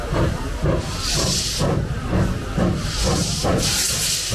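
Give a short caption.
Steam locomotive 52.100, a two-cylinder class 52 freight engine, working under steam: steam hissing and exhaust beating in a steady rhythm.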